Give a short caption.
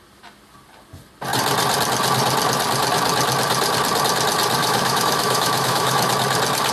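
Brother electric sewing machine fitted with a walking foot, stitching a hem through thick handwoven towel cloth with a fast, even stitching rhythm. It runs in three spells.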